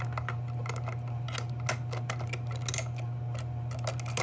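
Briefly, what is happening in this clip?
Irregular small clicks and taps from the hand-operated parts of a 1:34 scale model rear-loader garbage truck being worked by hand, over a steady low hum, with a couple of brief rustles.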